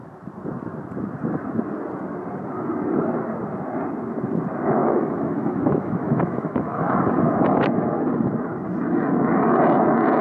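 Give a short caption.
Avro Vulcan jet bomber's four Rolls-Royce Olympus turbojets flying past.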